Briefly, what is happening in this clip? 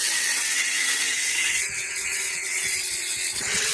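An electric power tool grinding metal gives a loud, steady hiss, its motor tone sagging and rising under load.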